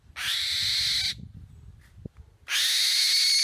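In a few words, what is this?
kite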